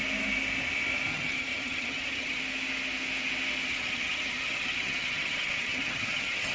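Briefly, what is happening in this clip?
Balestrini automatic hydraulic jointing machine running steadily.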